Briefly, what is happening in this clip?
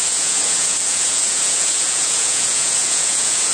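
Heavy rain pouring down in a steady downpour, an even, unbroken hiss.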